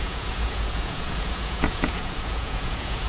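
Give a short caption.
Insects chirping in irregular pulses over a steady high hiss, with a low hum beneath. Sharp clicks cut through: one early on.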